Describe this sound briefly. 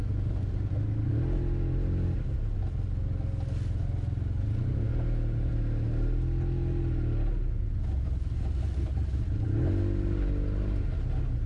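Arctic Cat Wildcat 700 Trail side-by-side's engine running as it is driven over a dirt trail, revving up and easing off several times.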